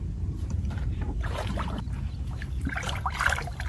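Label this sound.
water splashing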